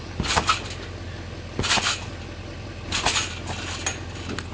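Backyard trampoline bounces: the mat and springs give a short rustling creak with each rebound, about a second and a half apart, three times and then once more, more softly, as the bouncing dies down.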